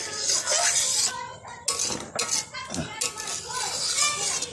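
Metal spoon clinking and scraping against a steel wok of steaming gongura leaves in water, with a few sharp clinks in the middle.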